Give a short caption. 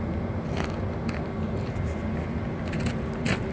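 Steady low hum of a stationary EN57FPS Feniks electric multiple unit, with a few short clicks.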